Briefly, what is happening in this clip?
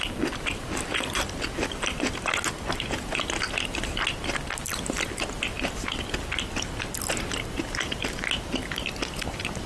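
Close-miked biting and chewing of a soft cake with a crumbly topping.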